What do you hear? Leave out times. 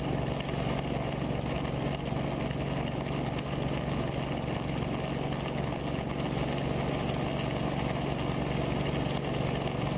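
Boat's engine running steadily under way, a constant drone that holds one pitch throughout, under an even rushing hiss.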